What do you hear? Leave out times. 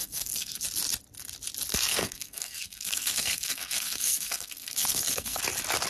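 Chupa Chups lollipop wrappers being torn and crinkled off by hand.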